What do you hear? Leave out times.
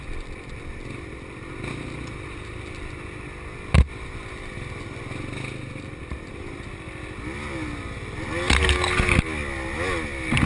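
Honda CRM250's single-cylinder two-stroke engine running as the dirt bike rides a rough trail, its pitch rising and falling with the throttle. Several sharp knocks break in.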